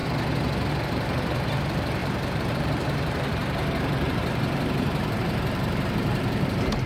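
Engine and road noise of an open-top safari truck driving along a dirt track, heard from on board as a steady low rumble. It swells briefly louder just before the end.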